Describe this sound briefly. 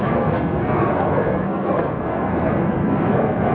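Loud, steady roar of a Blue Angels F/A-18 Super Hornet's twin jet engines as it flies a pass trailing smoke, easing off slightly a couple of times.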